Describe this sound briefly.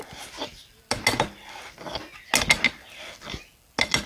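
Metal clicking and clinking of a wrench working the wheel nuts on a tractor's front wheel rim.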